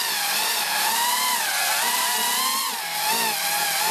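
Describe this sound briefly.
Racing-quadcopter brushless motors and propellers (DJI Snail) whining, the pitch rising and falling with each throttle change.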